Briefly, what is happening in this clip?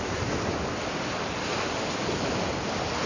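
Sea waves breaking and washing up the shore.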